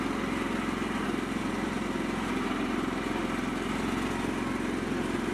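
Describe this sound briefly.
Mini tractor's engine running at a steady speed as the tractor drives along, loud and unchanging throughout.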